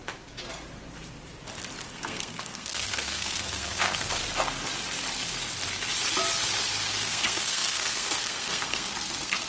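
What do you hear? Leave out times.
Small river fish frying in hot oil in an iron wok.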